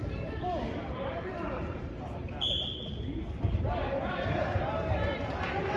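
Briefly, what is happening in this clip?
Voices calling out across a gym during a wrestling bout.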